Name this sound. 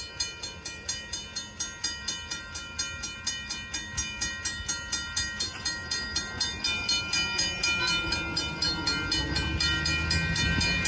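crossing bell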